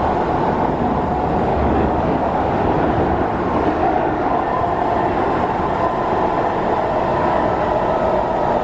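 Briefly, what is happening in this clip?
Inside an SMRT C151 metro car under way in a tunnel: a steady rumble of wheels on rail, with a faint motor whine that drifts slowly up in pitch.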